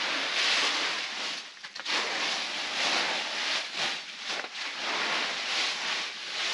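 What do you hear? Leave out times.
Dry fallen leaves rustling and crackling as armfuls are handled and spread out, with irregular louder crunches.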